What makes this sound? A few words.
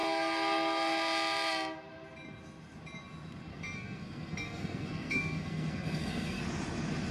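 train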